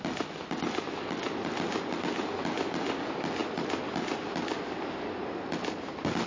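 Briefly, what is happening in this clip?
Aerial firework shells bursting.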